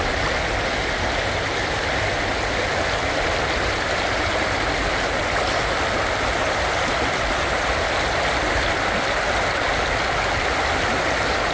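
Floodwater rushing and churning steadily as it pours across and over the edge of a submerged road.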